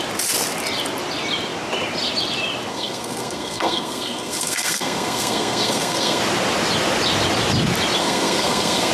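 Outdoor background with small birds chirping over and over, broken by one sharp click about three and a half seconds in and a short rustle a second later.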